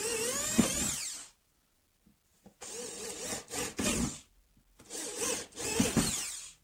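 Power drill boring into a pine board in four short bursts with pauses between. The motor's whine rises as it spins up at the start of the first burst.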